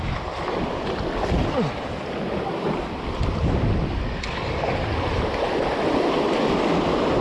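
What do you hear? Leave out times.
Surf washing in around the wader's legs with waves breaking, and wind buffeting the microphone in rumbling gusts.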